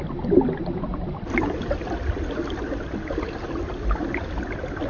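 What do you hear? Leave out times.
Shallow marsh water gurgling and lapping around a wooden punt, with small scattered splashes and knocks.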